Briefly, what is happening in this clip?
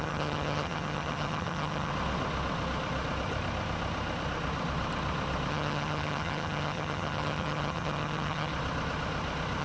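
Launch tractor's diesel engine idling steadily, with no change in speed.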